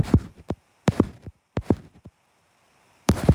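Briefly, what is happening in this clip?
Handling noise on a phone's microphone: a run of irregular thumps and bumps, some in quick pairs, as the phone is held and its screen scrolled.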